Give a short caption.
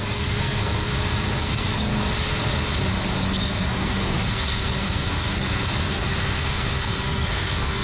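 Suzuki Satria F150's single-cylinder four-stroke engine under full-throttle acceleration. Its pitch climbs and drops back at each upshift.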